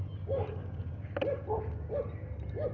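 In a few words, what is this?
dog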